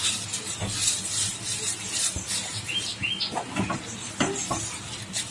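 Plastic spatula stirring and scraping grated sweet potato, milk and sugar around a non-stick kadhai: irregular scrapes and clicks with a few short squeaks from the spatula against the pan.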